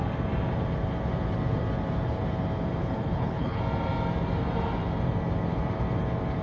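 Diesel locomotive's engine running with a steady, even drone.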